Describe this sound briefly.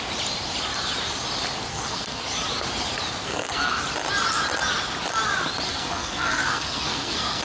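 Outdoor bird chorus: many birds calling and chattering without a break.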